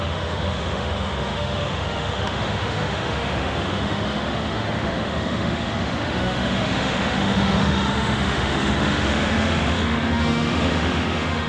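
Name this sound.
truck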